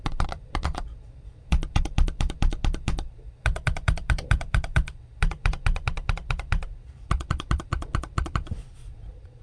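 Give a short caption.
Typing on a stock Skyloong GK75 mechanical keyboard with Glacier Silver switches and PBT OEM dye-sub keycaps.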